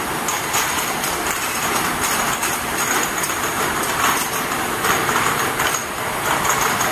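Automatic ultrasonic bottle washing machine running: a steady mechanical clatter of many rapid, irregular clicks as small glass vials ride through its racks and feeder, over a faint steady high whine.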